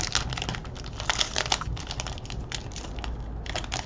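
Plastic wrapper of a Prizm basketball card cello pack crinkling in irregular crackles as hands handle it and pull it open, with a brief lull a little past two and a half seconds in.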